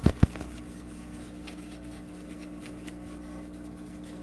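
Two sharp bumps near the start as a fur-covered microphone is handled and clipped onto its stand, over a steady motor hum.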